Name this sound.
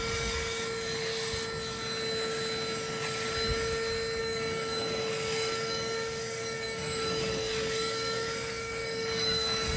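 carpet extractor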